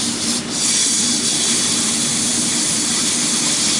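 Air hissing faintly out of the bleed valve on top of a Fernox TF1 magnetic central heating filter, opened with a radiator key to vent the air trapped when the filter was refilled. The hiss is a little stronger in the first second or so, then steady.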